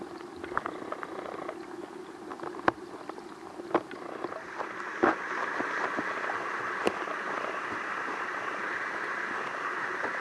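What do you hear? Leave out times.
Stream water heard through an underwater camera.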